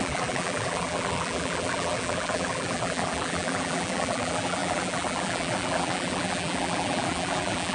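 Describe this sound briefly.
Valley creek water flowing steadily.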